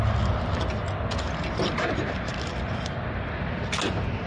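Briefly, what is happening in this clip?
Hands handling plastic chainsaw parts and packaging.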